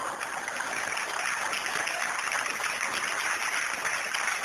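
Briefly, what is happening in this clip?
Theatre audience applauding: a steady, dense crowd of hand claps.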